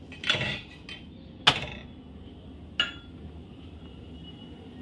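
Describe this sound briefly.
Metal spatula scraping and clinking against a tava as a puffed puran poli is lifted and flipped.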